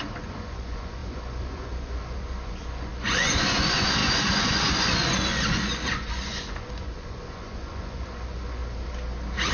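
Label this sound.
engine cranking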